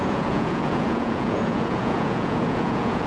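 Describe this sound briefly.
Taiwan High Speed Rail 700T electric multiple unit pulling slowly into a station platform.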